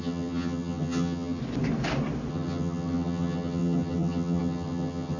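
Low rumble of thunder in a rainstorm, with a sharp click about two seconds in and a few fainter ticks.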